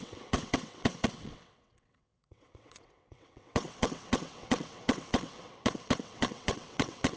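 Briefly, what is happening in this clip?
Rapid pistol fire from a Tanfoglio Stock III competition pistol.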